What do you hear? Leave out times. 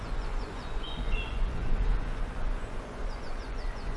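A songbird singing short trilled phrases over a continuous low rumble.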